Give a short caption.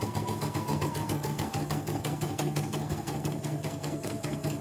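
CNY portable computerised embroidery machine stitching at speed, its needle bar making a rapid, even clatter over the motor's hum.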